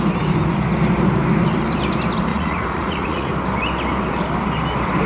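Spinning fishing reel being wound as a swimbait is retrieved, a steady low whir, with a single sharp click at the start. A small songbird trills twice in the background.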